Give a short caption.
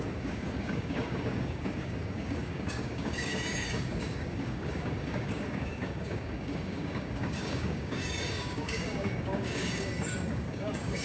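Grand Elk Railroad freight train's hopper cars rolling past, with a steady rumble and clatter of steel wheels on the rails. Short high-pitched wheel squeals break in several times during the first two-thirds.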